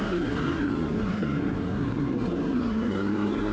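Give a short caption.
Race truck's engine heard from inside the cockpit under racing load on a short oval. The engine note climbs as it accelerates down each straight and drops as the driver lifts for the turns, repeating over and over.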